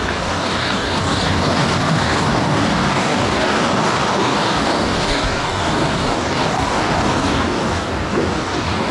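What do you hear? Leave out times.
Surf washing against the jetty's granite blocks.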